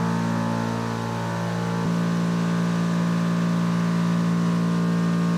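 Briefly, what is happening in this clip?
Flood coolant spraying with a steady hiss inside a Haas CNC mill.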